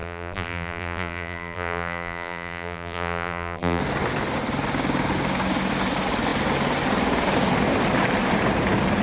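Boeing AH-64 Apache attack helicopter flying low, its twin turboshaft engines and rotors running steadily; the loud rotor and engine sound comes in suddenly about three and a half seconds in, after a quieter stretch.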